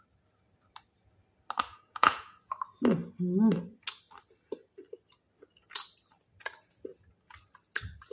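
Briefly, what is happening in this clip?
Chewing and crunching a very hard piece of baked clay: irregular crisp cracks and clicks between quiet gaps.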